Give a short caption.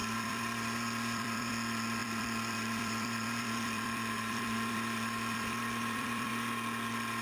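Diesel garden tractor engine running flat out at a steady pitch down the pulling track.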